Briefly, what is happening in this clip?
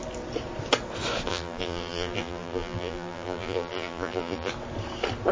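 Close-miked chewing and mouth sounds of a person eating pizza toppings, prosciutto and ricotta, picked off by hand: many short wet clicks scattered throughout.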